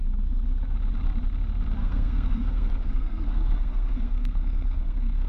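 Car driving at highway speed: a steady low rumble of road and engine noise.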